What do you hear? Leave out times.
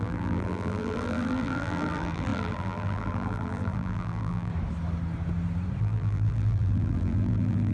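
Lamborghini Aventador SV's V12 revving: a few light blips.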